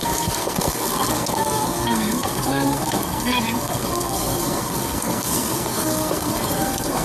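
Meat sizzling steadily on a hot barbecue grill, with a few sharp clicks scattered through.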